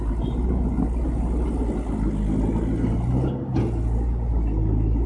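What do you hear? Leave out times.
Mahindra tractor's diesel engine labouring under a heavily overloaded log trailer, heavy enough to lift the tractor's front wheels. The engine note shifts up and down, with two brief dips in level late on.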